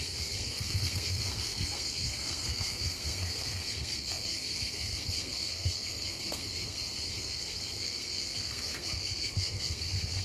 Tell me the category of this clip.
Soundscapes > Nature